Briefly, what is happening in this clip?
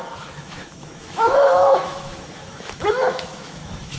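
Blood-trailing dog barking close to the microphone.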